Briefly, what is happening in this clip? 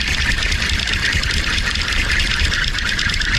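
Fishing reel spinning on a squid-jigging rod: a steady whir made of fine, rapid clicks that starts suddenly.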